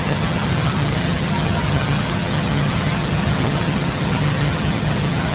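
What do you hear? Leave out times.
Victoria Falls: a steady, heavy rush of falling water and spray, with most of its weight in a deep low rumble.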